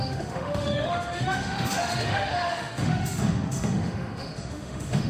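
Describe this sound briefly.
Basketball being dribbled on a hardwood gym floor, the bounces echoing, amid continuous voices of players, coaches and spectators in a large gym.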